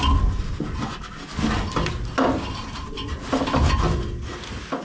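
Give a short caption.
Hands working inside a gas furnace cabinet, cleaning out clogged condensation from around the condensate trap: irregular rubbing and scraping with knocks against sheet metal.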